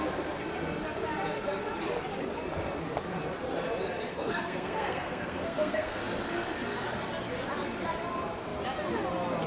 Rue de la République, Saint-Denis, France - Outside Histoire dOr Jeweller
This recording is one of a series of recording, mapping the changing soundscape around St Denis (Recorded with the on-board microphones of a Tascam DR-40).